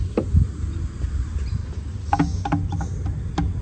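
A few light, scattered taps on outdoor playground percussion pads, some with a short pitched ring, mostly in the second half, over a faint low rumble.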